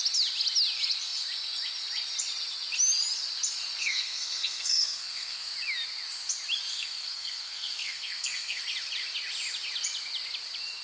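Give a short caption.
Steady high-pitched insect drone with birds calling over it: several rapid trills of short falling notes and scattered chirps.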